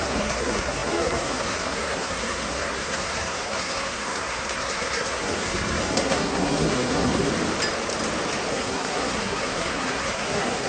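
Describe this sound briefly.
Thunderstorm: steady rain hiss with rolling thunder.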